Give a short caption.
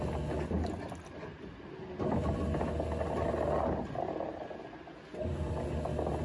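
Electrolux Turbo Economia 6 kg top-loading washing machine agitating a load.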